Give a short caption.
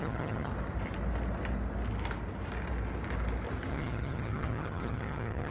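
Electric toy model train running along its track: a steady rolling hiss and rumble with scattered light clicks.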